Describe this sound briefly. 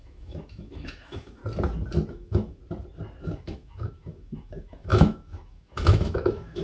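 Irregular clicks, knocks and rustling as a hand works at an Ansonia clock movement inside its slate case, trying to free it from the front.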